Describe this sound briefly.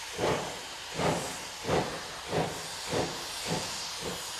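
Class 41 2-8-2 steam locomotive 41 1231-4 starting a passenger train. A long, loud hiss of steam blows out low at the front of the engine.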